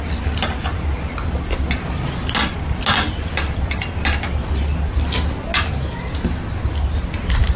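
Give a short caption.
Eating sounds of people eating rice and curry by hand: chewing and mouth clicks, with scattered sharp clicks.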